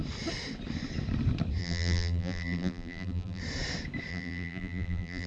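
Metal detecting pinpointer sounding on a target in a freshly dug plug of sod. It gives a couple of short high beeps about halfway, then a steady high tone. Breathy hissing about every second and a half, and a low wind-like rumble, run under it.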